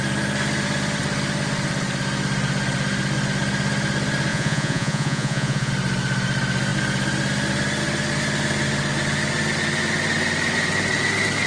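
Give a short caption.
Yamaha VMAX1200's V4 engine running steadily at low speed as the motorcycle rolls slowly along.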